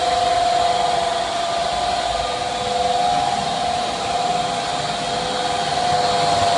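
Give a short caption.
American Flyer Northern Pacific Alco PA three-unit diesel set (490/491/493) starting up and running.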